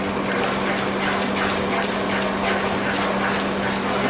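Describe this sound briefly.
Wooden spatula stirring and scraping thick semolina halwa around a nonstick pan, in soft, irregular scraping strokes, while the added water cooks off. A steady low hum runs underneath.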